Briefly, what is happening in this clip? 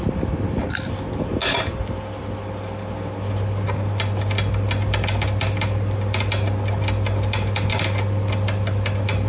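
Watercolour pencil scratching and tapping on sketchbook paper in quick, short colouring strokes, with a few louder clicks, over a steady low hum.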